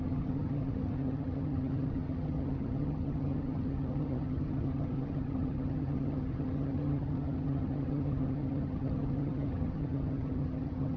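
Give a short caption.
Airliner cabin noise inside an Airbus A319 in flight: a loud steady rumble of the engines and airflow, with a constant low hum and a fainter tone above it that drifts slightly in pitch.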